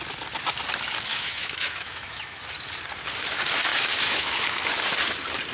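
Dry maize leaves and stalks rustling and crackling. The rustle swells louder about three and a half seconds in and lasts around two seconds.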